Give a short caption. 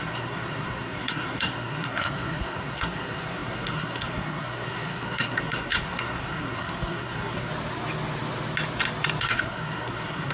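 Scattered light clicks and taps, some in quick little clusters, of hands handling a graphics card and its metal water block, over a steady low hum.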